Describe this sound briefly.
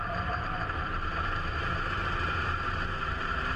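IMCA Modified race car's V8 engine running steadily, heard from inside the cockpit, its revs rising and falling slightly as the car rolls along the dirt track.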